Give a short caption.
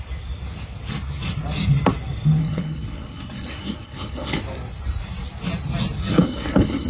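Heavy cleaver cutting a peeled bamboo shoot held in the hand.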